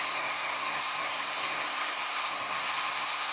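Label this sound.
angle grinder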